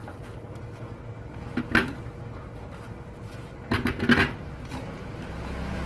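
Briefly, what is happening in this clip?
Sharp knocks and clacks of a large plastic jar and its lid being handled while banknotes are pushed into it, in about five separate bursts, over a steady background hum.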